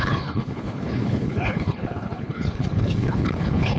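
Wind buffeting the microphone on a speedboat running at speed, with the boat's engine and water noise underneath. Short, high voice calls cut through a few times.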